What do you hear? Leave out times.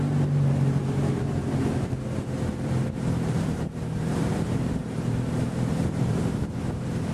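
Motorboat engine pulling a hydrofoil rider up out of the water.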